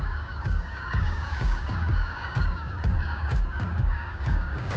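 A large flock of geese honking in flight: a dense chorus of many overlapping honks.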